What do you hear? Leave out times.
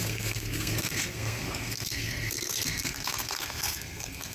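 Protective plastic film being peeled off a new car's interior trim and crumpled by hand, in irregular bursts of crinkling and ripping with short pauses between pulls.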